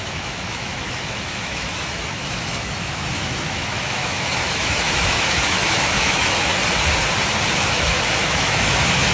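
Strong storm wind blowing, with low buffeting on the microphone, growing louder about halfway through.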